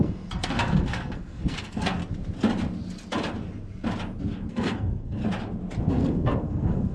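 Boots walking down the steel diamond-plate and wooden steps of a fire tower, an irregular run of knocks and clanks, a few each second.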